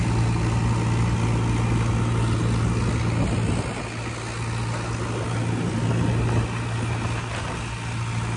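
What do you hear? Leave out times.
Powertrac Euro 50 tractor's three-cylinder diesel engine running steadily at road speed, a constant low drone.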